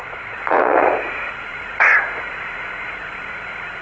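Steady hiss of the Apollo 17 lunar-surface radio link, with two short bursts of noise on the channel: a broad one under a second in that dies away, and a brief sharper one about two seconds in.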